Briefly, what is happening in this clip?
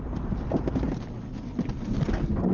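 Summer toboggan run sled rolling along its track.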